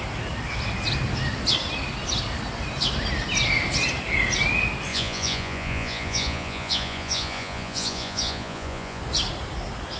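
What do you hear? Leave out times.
Birds singing outdoors.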